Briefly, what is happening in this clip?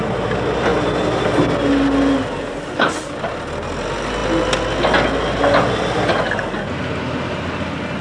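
Wheel loader's diesel engine running as it works with its grab fork.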